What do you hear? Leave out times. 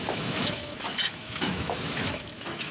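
MB-S60 paper noodle box forming machine running, forming paper boxes: a continuous run of quick mechanical clacks and knocks over a steady hiss.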